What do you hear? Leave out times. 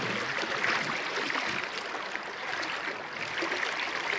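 Shallow river water running steadily over a stony bed, an even rushing hiss.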